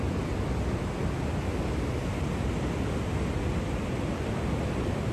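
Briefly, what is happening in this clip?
Large waterfall and whitewater river rushing, a loud steady, unbroken wash of water sound.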